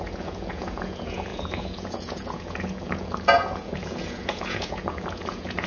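Masala gravy with besan pieces simmering in a kadhai: a steady bubbling with many small pops and crackles. A short squeak sounds about three seconds in.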